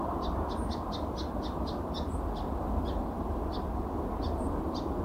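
A small songbird repeating a short, high chip note, about four a second at first and then slowing to about one a second, over a faint steady breeze.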